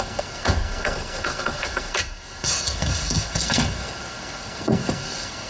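Sharp plastic clicks and small knocks from a pry tool working the lower trim piece out of a Honda Civic's steering wheel, with a stretch of scraping and rustling in the middle; the loudest click comes a little past one and a half seconds in.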